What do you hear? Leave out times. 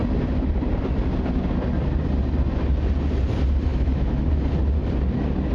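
Freight cars of a long CN mixed freight train rolling steadily past close by: steel wheels running on the rails with a clickety-clack over the rail joints.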